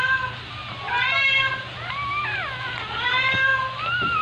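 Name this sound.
puppy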